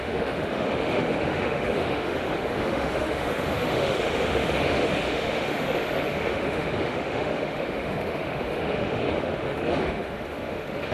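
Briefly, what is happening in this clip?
Wind rushing over a bicycle-mounted camera's microphone while riding, mixed with road and city traffic noise.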